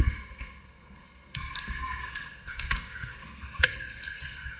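Inside a slowly moving car: low engine and road rumble under a steady hiss, with a few sharp clicks in the second half.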